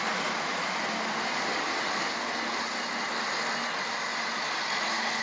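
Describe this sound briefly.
Stadler Regio-Shuttle diesel railcars running at the platform.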